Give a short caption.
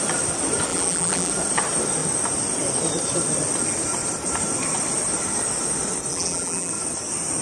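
Insects in the forest making a steady, high-pitched continuous drone.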